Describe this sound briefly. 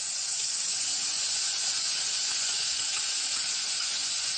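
Onion paste sizzling in hot oil with whole spices in a nonstick frying pan.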